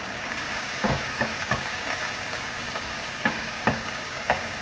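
Chicken pieces sizzling in hot oil in a frying pan while a wooden spatula stirs them, scraping and knocking against the pan. There are about six sharp knocks, the loudest about halfway through and shortly after.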